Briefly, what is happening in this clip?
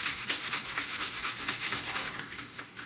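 800-grit sandpaper rubbed back and forth by hand over a super-glue and baking-soda filled crack in a vinyl dash pad, a rapid scratchy rasping that smooths down the cured filler.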